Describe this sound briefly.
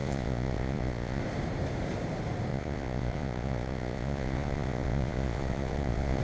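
Sea surf breaking on rocks in a steady wash, with wind buffeting the microphone.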